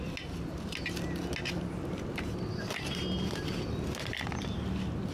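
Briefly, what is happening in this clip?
A knife cutting salmon into steaks on a steel tray.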